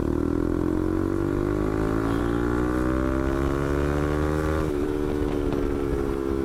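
Motorcycle with a full-system aftermarket exhaust accelerating. Its engine note rises steadily for about five seconds, then falls sharply and holds steady, with a brief dip near the end.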